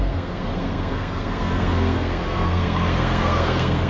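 Road traffic: a motor vehicle's engine hum and tyre noise on the road, growing louder as it passes close by toward the end.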